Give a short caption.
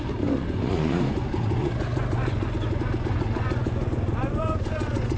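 Dirt bike engine running under way, its revs rising and falling.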